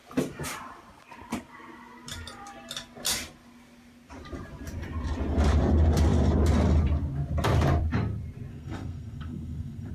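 Old elevator door sliding shut: a few light clicks and knocks, then a loud low rumble lasting about four seconds that ends in a sharp clunk as the door closes, followed by a low steady hum.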